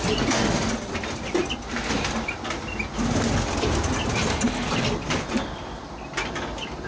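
Siberian bullfinches fluttering and flapping their wings around the aviary flight, in irregular bursts, with a few short high calls scattered through.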